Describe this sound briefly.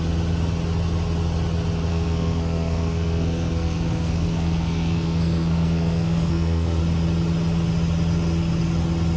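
Cessna 150's four-cylinder Continental O-200 engine and propeller running steadily in flight, a constant low drone.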